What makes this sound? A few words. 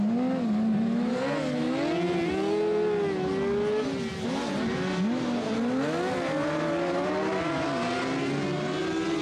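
race car engine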